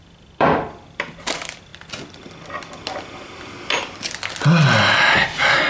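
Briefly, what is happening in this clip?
Handling a glass and a clear plastic bag of loose black tea.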